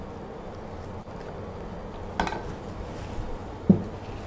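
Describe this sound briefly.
A wooden spatula stirring a thick milk-and-potato mixture in a stainless steel pot, over a steady low background rumble.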